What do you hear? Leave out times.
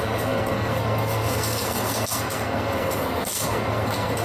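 A small kitchen knife peeling an onion.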